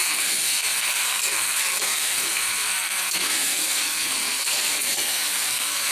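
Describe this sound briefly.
Potato chunks sizzling in hot oil in a steel kadai while a spatula stirs and scrapes them, sautéing them with the spice masala.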